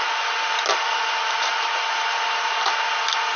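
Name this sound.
wire handling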